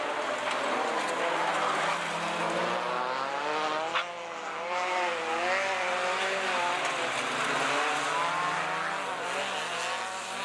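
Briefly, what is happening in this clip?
Several folkrace cars' engines revving hard on a gravel track, their pitches wavering up and down as the cars accelerate and lift through the corner, over tyre and gravel noise.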